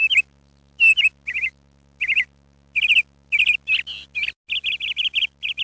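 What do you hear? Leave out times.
Small songbirds chirping: quick high trills and single chirps repeating almost without pause, broken by short gaps.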